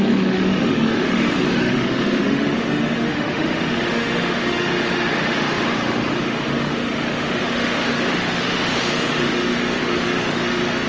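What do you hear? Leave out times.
Motorbike engine running steadily at low speed while riding, mixed with road and street traffic noise.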